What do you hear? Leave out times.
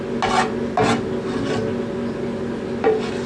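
A slotted spatula scraping and knocking against a frying pan as diced chicken is stirred.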